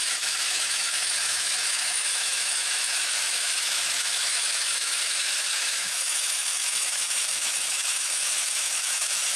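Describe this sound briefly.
Meccano model crane's metal gear train and crank linkages running steadily, with a continuous clattering whir of small gears and a thin steady high whine over it.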